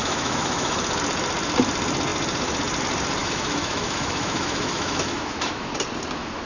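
Motor scooter engine idling steadily, with one short knock about two seconds in.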